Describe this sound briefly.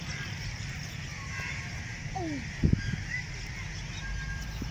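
Birds calling: scattered short chirps and two falling calls, over a low steady rumble.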